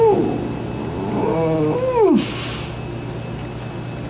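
A man's closed-mouth 'mm' moans of enjoyment while chewing: a short rising and falling hum at the start, then a longer one from about one and a half seconds in that slides down in pitch, followed by a brief breathy exhale.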